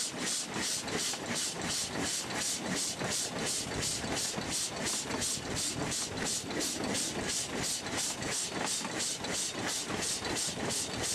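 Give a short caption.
Narrow-gauge train running along the line, heard from an open coach window: a fast, even, rhythmic clatter over the steady drone of the hauling TU2 diesel locomotive.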